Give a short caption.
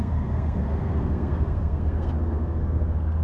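Steady rumble of road traffic, with no sudden events.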